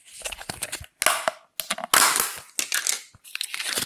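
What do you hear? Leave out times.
Slime being handled, pulled and stretched by hand, with two spells of sticky crackling and tearing.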